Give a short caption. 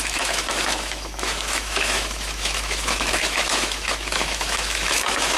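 Large fan-palm fronds rustling and crunching as they are gathered, dragged and stacked, with many short crackles from the stiff leaves and stems.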